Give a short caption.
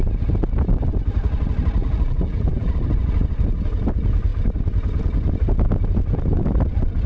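Aprilia Pegaso motorcycle's single-cylinder engine running steadily under way, with wind noise on the microphone.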